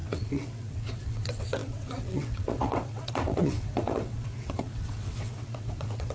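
A few short wordless vocal sounds from a person, between about two and a half and three and a half seconds in, over a steady low hum, with scattered light clicks and taps.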